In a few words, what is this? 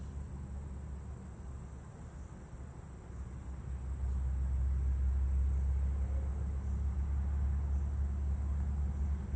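background noise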